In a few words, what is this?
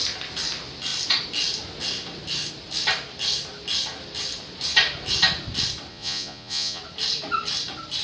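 ratchet wrench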